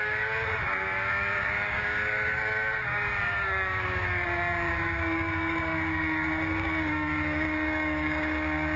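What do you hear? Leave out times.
2011 Yamaha R1's crossplane inline-four engine running hard at track speed, heard onboard under a steady rush of wind.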